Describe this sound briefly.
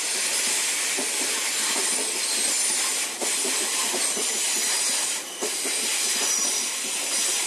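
A diesel multiple unit passenger train running past a station platform.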